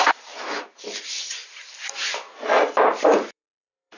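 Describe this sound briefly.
Wooden blocks knocked and set down on a wooden workbench: about nine short, sharp knocks.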